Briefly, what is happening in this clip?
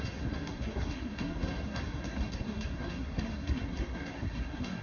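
Freight cars rolling steadily through a level crossing, a low rumble of steel wheels on the rails, with the crossing signal's bell ringing above it.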